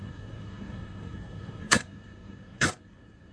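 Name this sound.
nail gun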